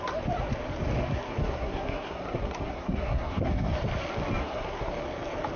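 Wind buffeting the microphone of a phone carried on a moving bicycle: an uneven low rumble with gusty thumps, under a faint steady hum.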